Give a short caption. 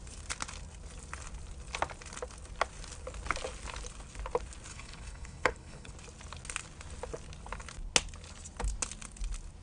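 Dyed gym chalk blocks being crushed and crumbled by hand: irregular crunches and crackles, with a steady low rumble underneath.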